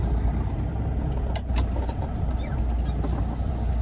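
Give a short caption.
Semi-truck diesel engine running steadily as the tractor rolls slowly across a yard, heard from inside the cab as a low hum. A few light clicks and rattles.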